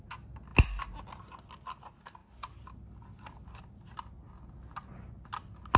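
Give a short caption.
Toy vehicles being handled: plastic parts of a transforming toy ambulance click and snap as it is folded, with many sharp taps and knocks.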